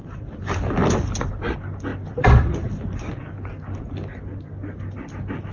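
A dog panting in quick, short breaths, with one sudden loud knock about two seconds in.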